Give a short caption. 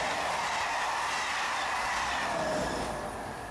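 A BB22200 electric locomotive with coaches passes at speed. Tones falling in pitch are heard as it goes by, matching a horn.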